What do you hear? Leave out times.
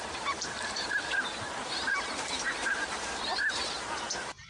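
Waterfowl calling: many short, honk-like calls repeated at irregular intervals, some overlapping.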